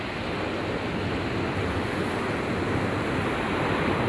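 Ocean surf breaking on the shore: a steady rushing wash of waves that swells a little near the end.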